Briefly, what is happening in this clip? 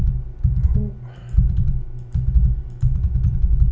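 Computer keyboard keys tapping in short spells, with dull thuds carried through the desk into the microphone.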